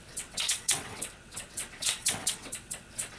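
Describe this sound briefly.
Irregular clattering and knocking of kitchen utensils and cookware being handled.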